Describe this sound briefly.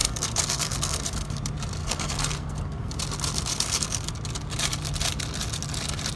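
Paper and plastic bags rustling and crinkling as they are handled and folded, over a steady low hum.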